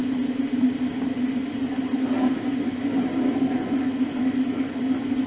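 Bathroom sink faucet running at full flow into the basin and drain, a steady rush of water over a steady low hum. The flow holds without dropping off now that a water softener whose failed resin beads were plugging its outlet ports has been replaced.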